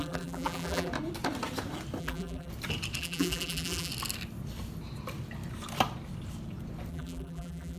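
Tableware and plastic being handled at a counter: small taps and knocks of forks and plates, a brief squeaky rasp around three seconds in, and a sharp click near six seconds.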